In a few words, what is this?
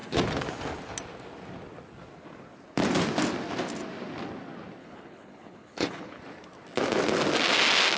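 fireworks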